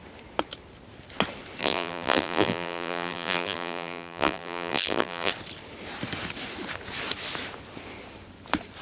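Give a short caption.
Kindling being split with a blade on a tree stump: a string of sharp, irregular wooden chops and cracks, several coming in quick pairs.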